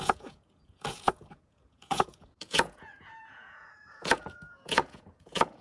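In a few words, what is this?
knocking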